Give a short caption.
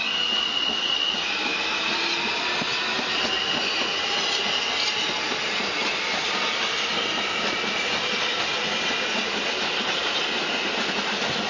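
New York subway R160 trains: one pulls out with its traction motors whining in stepped tones that rise in pitch over rumbling wheels on rail.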